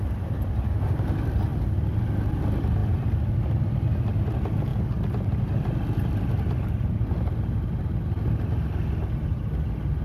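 Heavy lorry's diesel engine running steadily at low revs as it moves off slowly, hauling a loaded self-loader lowbed trailer.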